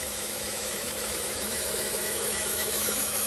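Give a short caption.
Remote-control Hino 500 model truck driving under its own power, its drive motor and gearing giving a steady hum.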